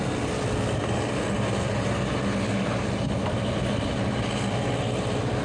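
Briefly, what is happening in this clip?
Caterpillar 312C hydraulic excavator working: its diesel engine runs steadily under hydraulic load as the bucket digs and swings spoil, with a few sharp knocks from the bucket and soil.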